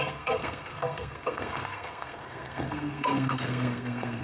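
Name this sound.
stirring pot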